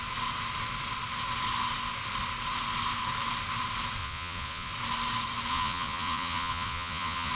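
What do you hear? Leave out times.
Honda CBR250R motorcycle at a steady freeway cruise: the engine runs at constant speed with an even whine, under heavy wind noise.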